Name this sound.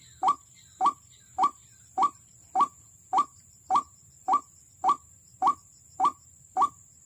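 waterhen call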